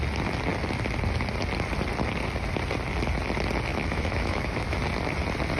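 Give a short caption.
Steady rain falling: a dense, even patter of many small drops over a continuous hiss.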